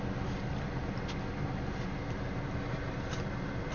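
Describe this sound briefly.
Steady low hum of a car idling, heard inside the cabin.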